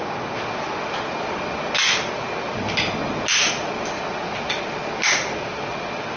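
Sharp clicks and knocks from a Sirui SUP204SR aluminium monopod's tilt joint and fold-out feet being worked by hand. Three louder clicks come about a second and a half to two seconds apart, the middle one loudest, with a few fainter ticks between.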